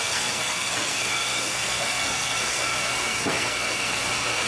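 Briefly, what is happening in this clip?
Automatic box-wine packaging line with a vertical cartoner running: a steady mechanical hiss and hum with a few faint knocks.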